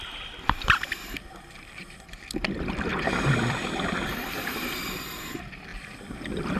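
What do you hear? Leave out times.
A scuba diver breathing underwater through a regulator.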